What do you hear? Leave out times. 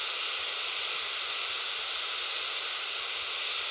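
Steady hiss of radio static from a handheld scanner's speaker, tuned to CB channel 35 (27.355 MHz AM) with no station transmitting. A faint steady whistle sits under the hiss.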